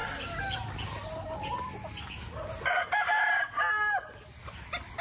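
Several gamefowl roosters crowing, one call over another, with the loudest crow coming about two and a half seconds in and lasting over a second.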